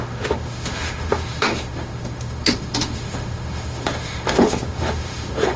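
A plastic spoon scraping and tapping inside a tin of flour as it is scooped out: a string of small, irregular scrapes and clicks.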